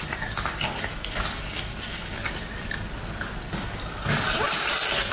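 Fibrous bamboo shoot sheaths being peeled off by hand: soft crackling and tearing, growing into a louder burst of tearing and rustling about four and a half seconds in.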